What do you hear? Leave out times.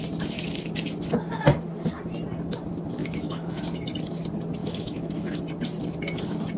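Orange halves pressed and twisted by hand on a plastic manual citrus reamer: faint wet squishing and light plastic clicks.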